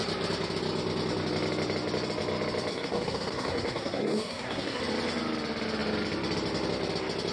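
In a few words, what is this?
dirt bike engine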